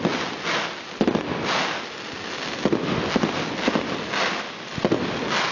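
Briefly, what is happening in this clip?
Aerial fireworks display: a rapid, continuous run of bursts and bangs over dense crackling.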